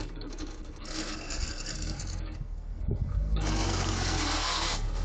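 A car's engine running low with tyres hissing on the wet, slushy road as it pulls away. The hiss grows loud for about a second past the middle.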